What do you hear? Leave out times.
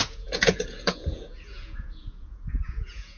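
Pre-charged pneumatic air rifle being fired again and again.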